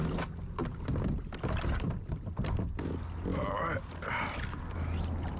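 Knocks and thumps on a plastic pedal-drive fishing kayak's hull and fittings as a person climbs aboard and settles into the seat, over a steady low rumble. A short vocal sound comes about three and a half seconds in.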